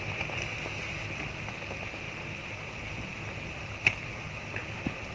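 Thick red fish curry gravy boiling in a pan, a faint steady bubbling, with one sharp click about three and a half seconds in.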